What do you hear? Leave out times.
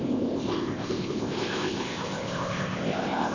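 Boeing 737 jet airliner's engines on approach, passing overhead.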